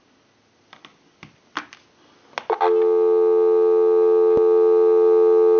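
A few light clicks as the handset of a Western Electric Princess rotary-dial telephone is lifted off the hook, then, about two and a half seconds in, a steady, unbroken North American dial tone from the receiver: the line is live.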